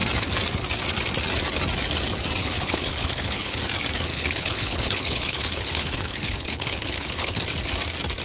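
Heavy storm rain and hail beating on a rooftop tent, heard from inside: a loud, dense, steady patter of countless small hits.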